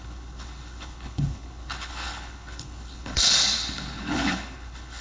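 Small plastic toy broom swishing and knocking on a hard floor, with one sharp knock about three seconds in.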